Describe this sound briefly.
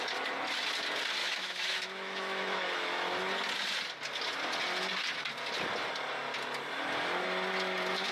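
Rally car engine at full throttle heard from inside the cabin, climbing in pitch and dropping back at each gear change, with gravel and stones rattling against the underbody.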